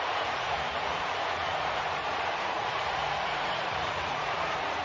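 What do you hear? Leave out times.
Ballpark crowd cheering a walk-off win: a continuous wall of cheering and shouting at a steady level.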